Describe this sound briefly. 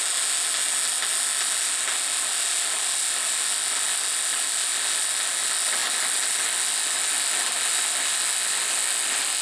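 Electric arc welder running a continuous weld on a steel tube frame: a steady hiss.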